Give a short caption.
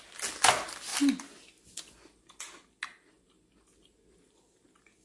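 A person chewing crisp Krackjack crackers with the mouth closed: soft irregular crunches.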